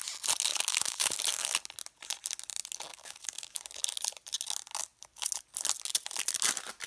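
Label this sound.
booster pack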